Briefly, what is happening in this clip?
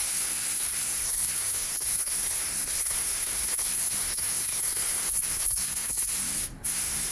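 Compressed-air gravity-feed paint spray gun hissing steadily as the final coat of base coat goes on.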